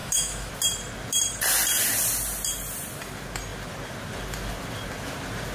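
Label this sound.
paintball regulator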